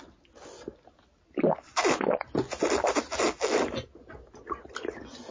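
Close-up eating sounds: crunching and chewing on spicy chicken wings, in a burst of loud, irregular crunches from about one and a half seconds in to about four seconds, then fainter ones.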